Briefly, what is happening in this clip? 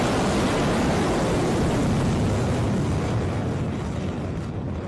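Missile rocket motor firing, a dense rushing roar.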